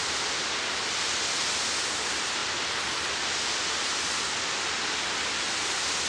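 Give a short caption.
River water overflowing a dam spillway and cascading down rock ledges: a steady, loud rushing.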